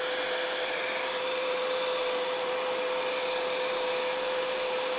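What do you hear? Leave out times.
Heat gun on its high setting running.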